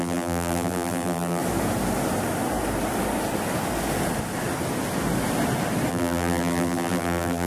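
Ocean surf breaking over rocks and washing up the sand: a steady, unbroken rush of waves.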